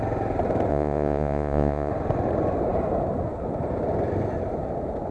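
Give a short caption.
Motorcycle engine running steadily as the bike is ridden, with road noise, picked up by a helmet-mounted action camera's built-in microphone.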